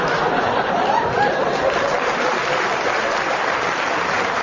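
A live audience applauding steadily, with some laughter mixed in, in reaction to a comedy punchline.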